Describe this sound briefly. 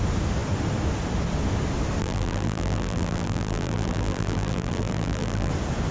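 Fast river water rushing over rocks and rapids: a steady, unbroken rushing noise.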